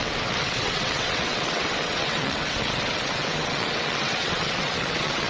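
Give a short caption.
Suzuki Raider R150 motorcycle engine running through a loud aftermarket exhaust, heard as a steady, even roar-like rush with no change in revs.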